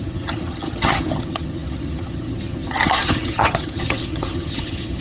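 A hardcover picture book being moved and closed: soft rustles and a few light taps, the two loudest about two and a half seconds in, over a faint steady room hum.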